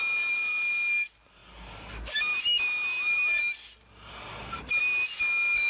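Homemade crown-cap whistle, a bottle cap with a stretched balloon-rubber membrane, blown by mouth: three steady high-pitched toots of about a second and a half each, with short pauses between.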